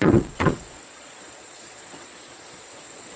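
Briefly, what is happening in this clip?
Wooden boards knocking and clunking against a wooden plank box as they are laid and fitted: about a dozen irregular knocks, some in quick pairs.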